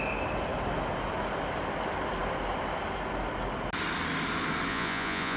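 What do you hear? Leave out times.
GWR diesel multiple unit running past, a steady rumble of engine and wheels on the rails that swells and eases off.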